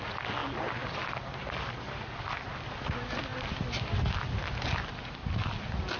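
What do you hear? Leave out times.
Indistinct voices of people talking, with footsteps on a path.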